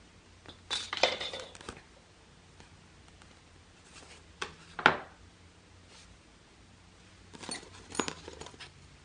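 Scattered clicks and light metallic clinks of small jewellery hand tools and wire being cut and handled, with a short sharp click about five seconds in the loudest.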